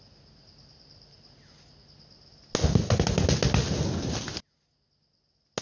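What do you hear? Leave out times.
Balloons treated with foam party spray catching fire and bursting.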